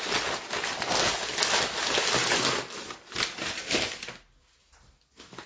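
Brown kraft packing paper being crumpled and rustled by hand while a parcel is unwrapped. The crinkling is dense for the first three seconds, thins to scattered crackles, and goes almost quiet for a moment shortly before the end.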